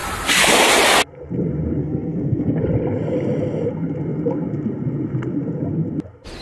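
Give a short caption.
A run of nature clips.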